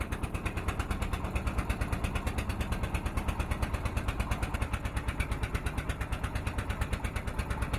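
Boat engine running steadily, a fast, even thumping of several beats a second.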